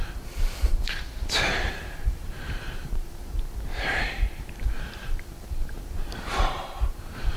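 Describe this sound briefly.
A man breathing hard from exertion during split squats.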